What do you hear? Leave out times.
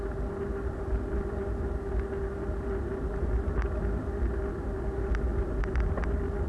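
Ride noise picked up by a camera mounted on a moving bicycle: a constant low rumble of wind and vibration with a steady hum underneath.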